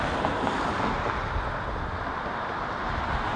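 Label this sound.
road traffic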